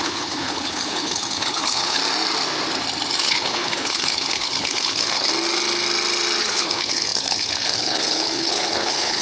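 Lifted mega truck's engine running hard as it drives the dirt course, its pitch rising and falling with the throttle.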